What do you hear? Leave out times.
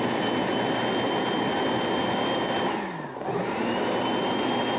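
Food processor motor mixing olives into a stiff bread dough.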